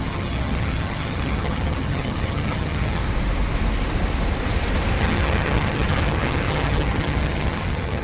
watertje in park / little brook in park
watertje in park, vogels / little brook in park, birds
Nederland, European Union, 7 May, ~15:00